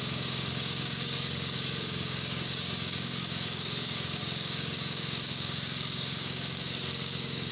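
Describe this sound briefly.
Six-horsepower Tecumseh H-60 single-cylinder engine of a Wheel Horse lawn tractor running steadily under load, driving a snowthrower.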